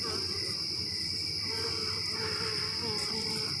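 A steady high-pitched trill of crickets, with a fainter, wavering low buzz of honey bees through the middle.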